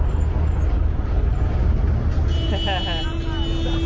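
Road traffic passing close by over a steady, loud low diesel engine drone. About two and a half seconds in, a vehicle horn starts a long, steady note that is still sounding at the end.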